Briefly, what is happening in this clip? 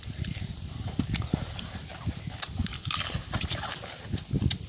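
Close-up chewing and lip-smacking of cooked squid, with irregular wet mouth clicks throughout.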